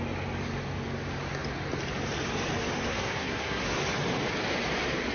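Sea surf: a wave swells and washes in, growing louder through the middle and peaking shortly before the end.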